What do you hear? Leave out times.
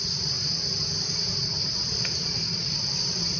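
Steady, high-pitched chorus of insects.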